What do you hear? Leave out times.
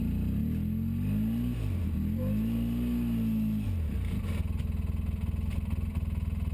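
Polaris RZR 800 side-by-side's twin-cylinder engine running steadily at low speed.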